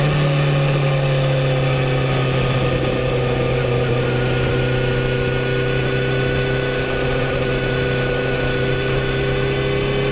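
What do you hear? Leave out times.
Kawasaki Z900RS inline-four engine on its stock exhaust, running steadily at highway cruising speed, with wind rushing over the bike.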